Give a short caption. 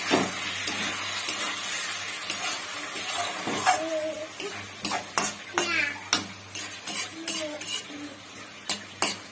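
Metal spatula clinking against an aluminium kadai.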